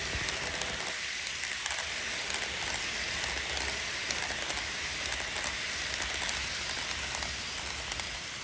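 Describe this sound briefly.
HO scale model trains rolling past on sectional track.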